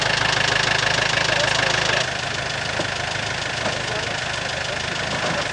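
Off-road vehicle's engine idling steadily; the sound drops a little in level about two seconds in.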